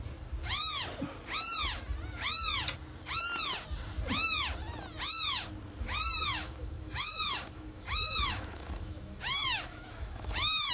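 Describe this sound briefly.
Newborn kittens meowing over and over for their mother.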